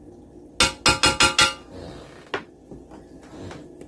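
Kitchenware clinking: five quick ringing taps, like a utensil knocked against a dish, about a second in, then a single lighter click.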